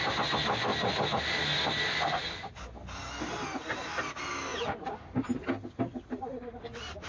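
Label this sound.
cordless drill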